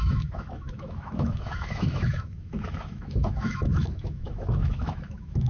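Water slapping against the hull of a small open fishing boat at sea, with wind on the microphone: a low rumble broken by irregular low thuds about every second.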